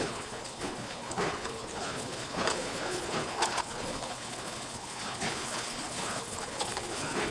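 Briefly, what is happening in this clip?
Korean pancake (buchimgae) batter frying in hot oil in a nonstick pan.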